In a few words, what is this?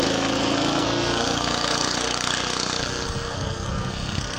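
model aircraft engine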